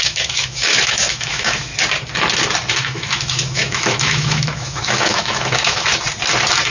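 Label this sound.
baking paper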